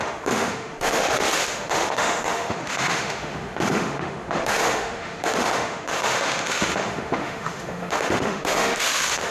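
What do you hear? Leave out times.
Aerial fireworks going off all around.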